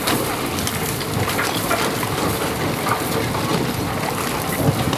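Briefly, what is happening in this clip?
Herrenknecht tunnel boring machine grinding through the rock behind a shotcrete wall: a steady rumble with many small cracks and clatters as the sprayed concrete crumbles and pieces fall away, signalling the imminent breakthrough.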